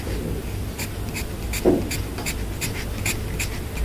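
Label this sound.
pencil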